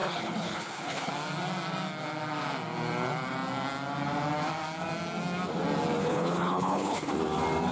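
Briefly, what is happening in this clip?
Several two-stroke 125 cc underbone racing motorcycles at high revs, their engine notes overlapping and rising and falling in pitch as they pass one after another.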